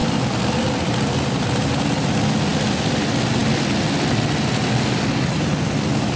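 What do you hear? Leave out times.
Supercharged engine of a 2006 Dodge Dakota pulling truck running under full load as it drags the pulling sled down the dirt track, a steady drone that holds an even pitch.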